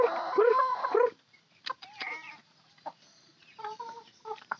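A domestic animal calling in a quick run of four or five loud pitched calls during the first second and a half, then a few fainter calls and light clicks.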